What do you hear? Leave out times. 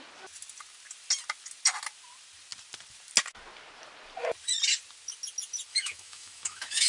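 Hands working brown sugar and barbecue sauce into a raw pork loin roast in a slow cooker crock: a string of short, irregular squishing sounds with a few sharp clicks.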